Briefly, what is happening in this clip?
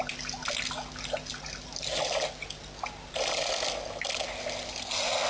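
Elephant drinking at a waterhole.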